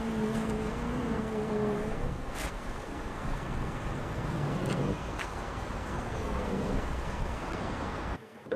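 A long, low, slightly wavering buzz of a fart sound played through a speaker bag, lasting about two seconds near the start. Steady city street traffic noise continues under it and after it.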